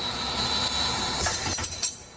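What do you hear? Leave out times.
Automatic multi-head bottle filling machine on a conveyor line, working in repeating cycles.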